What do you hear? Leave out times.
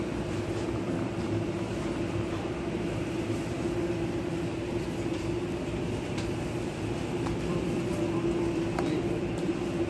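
Shopping cart wheels rolling on a tiled floor: a steady rumble with a constant hum underneath.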